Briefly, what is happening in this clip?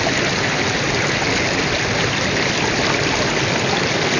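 Shallow mountain stream running steadily over rocks, spilling in small cascades over a low rock ledge: a continuous splashing and burbling.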